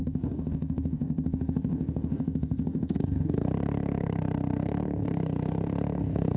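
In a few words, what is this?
motorcycle engine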